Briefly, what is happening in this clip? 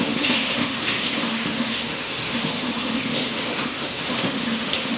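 Cave water running after two days of heavy rain.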